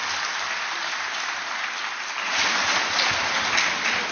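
Large seated audience applauding, a dense steady clapping that swells a little louder about halfway through.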